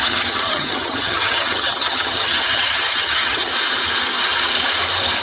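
Steady rush of sea water washing and splashing over shore rocks.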